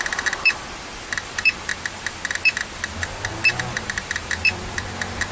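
GQ GMC-320 Plus Geiger–Müller counter clicking as it registers radiation from a uranium-bearing rock held about a centimetre below it, at around 530–550 counts per minute. The clicks are faint and sharp, with a more distinct tick about once a second.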